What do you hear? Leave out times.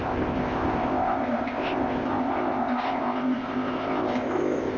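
GWR Class 43 HST (InterCity 125) passing close at low speed, its power-car MTU diesel engines running and the wheels clattering over pointwork.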